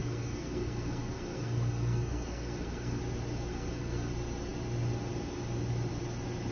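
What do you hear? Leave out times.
Steady low hum of shipboard machinery and ventilation in an engine control room, wavering slowly in strength.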